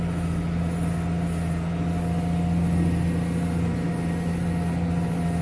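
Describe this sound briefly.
Farm tractor's engine running with a steady drone, heard from inside the cab, while its front-end loader pushes snow along the road.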